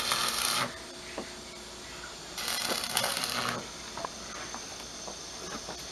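Electric arc welder welding steel rebar: two short bursts of crackling, sizzling arc, each a little over a second long, about two seconds apart.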